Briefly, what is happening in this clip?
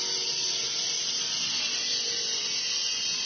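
Factory machinery running.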